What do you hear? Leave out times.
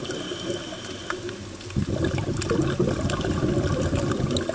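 Scuba diver's regulator breathing heard underwater.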